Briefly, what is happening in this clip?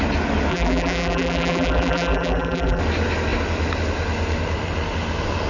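A two-car Mugunghwa-ho train hauled by a diesel locomotive is running away along the track, a low rumble that slowly fades.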